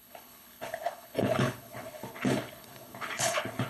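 A silicone sleeve being pried loose from its double-sided tape and pulled off a portable projector's body: a few short scrapes and knocks of handling, the loudest about two and a half seconds in.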